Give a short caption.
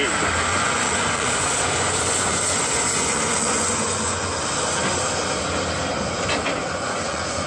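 Diesel engine of a tracked log loader carrying a Southstar 605 processor head, running steadily under work as the machine swings and lifts logs onto a log truck, with a couple of short knocks.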